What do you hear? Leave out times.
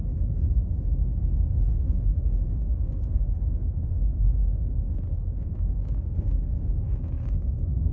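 Wind buffeting the microphone outdoors: a steady low rumble throughout.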